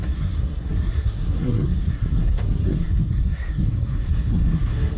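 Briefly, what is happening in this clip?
Wind buffeting the microphone of a helmet-mounted camera while snowboarding, mixed with the scrape of the board sliding over snow.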